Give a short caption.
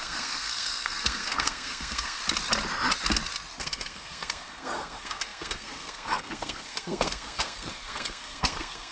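A mountain bike riding down a rough dirt and rock trail: tyres rolling and scrabbling over dirt, roots and rock, with many knocks and rattles from the bike over the bumps.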